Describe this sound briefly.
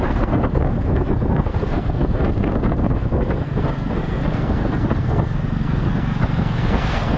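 Motorbike engine pulling a tuk-tuk carriage along at a steady cruise, with wind buffeting the microphone and road noise.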